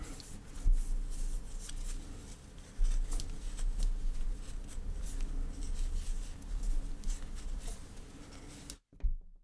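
Crochet hook and yarn being worked by hand close to the microphone: soft rustling of yarn with light clicks and low handling rumble. The sound cuts out to silence for about a second near the end.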